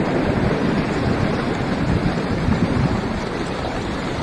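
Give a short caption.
Heavy storm surf breaking and washing up the beach, with wind buffeting the microphone. The surf eases slightly late on.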